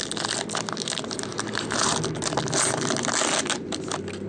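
Foil wrapper of a trading-card pack being torn open and crumpled in the hands: a dense crackle of crinkling foil that dies away about four seconds in.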